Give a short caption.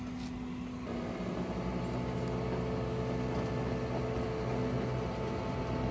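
Flatbed tow truck's engine and hydraulic winch running steadily as the winch pulls a pickup up the tilted bed.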